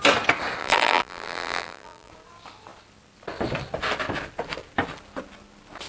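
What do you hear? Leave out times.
Handling noises at a kitchen counter: scattered clicks and knocks with stretches of rustling.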